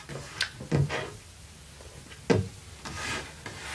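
A few light knocks on a wooden tabletop, spaced about a second apart, then a soft breathy rush near the end as the man recovers from a harsh shot of whiskey.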